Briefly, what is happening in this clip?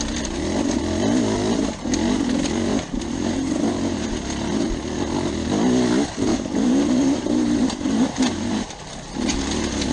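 Beta RR enduro motorcycle engine being ridden hard off-road, revving up and down with constant throttle changes and brief dips whenever the throttle is closed.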